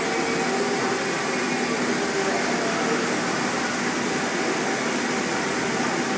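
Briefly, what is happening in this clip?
Fortune VTurn 26 II CNC turning center running: a steady machine hum with several steady tones, and whining tones that rise and fall in places.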